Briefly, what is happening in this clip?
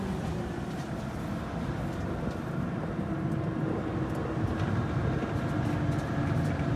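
John Deere S790 combine running while harvesting soybeans.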